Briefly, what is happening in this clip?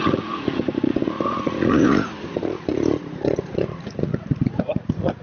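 Trials motorcycle engine revving in bursts, its pitch rising and falling.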